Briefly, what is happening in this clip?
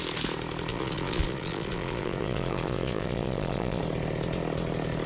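Chainsaw felling a tree.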